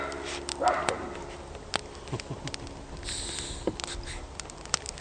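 A man drinking from a drinks can, with soft gulping sounds in the first second, then small clicks and knocks of the can and a plastic soda bottle being handled on a wooden picnic table, and a short hiss about three seconds in.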